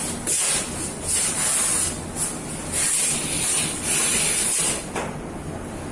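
Footsteps of a person walking away: a series of about eight soft scuffing steps, roughly one every half to two-thirds of a second, ending about four and a half seconds in.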